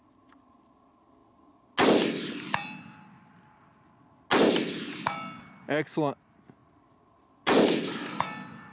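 Three AR-15 rifle shots, about three seconds apart, each echoing off the hills. A moment after each shot comes the faint clang of a distant steel plate target: three hits.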